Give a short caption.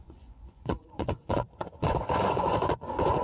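Glitter bomb being handled right at its built-in microphones.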